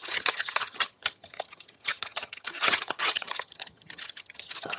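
Foil trading-card pack crinkling and tearing as it is pulled open by hand, a dense run of irregular crackles.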